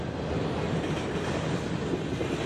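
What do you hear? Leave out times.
Double-stack container well cars of a freight train rolling past at speed: a steady rumble of wheels on rail, with scattered sharp clacks as the wheels cross rail joints.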